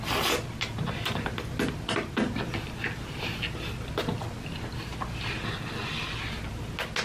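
Close-miked chewing of a chicken sandwich, with wet mouth sounds and scattered lip smacks. Near the end comes a quick run of five sharp smacks.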